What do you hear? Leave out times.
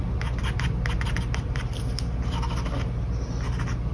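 Pen tip scratching across paper in quick, short scribbling strokes as loose hair lines are drawn, with brief pauses between runs of strokes, over a faint steady low hum.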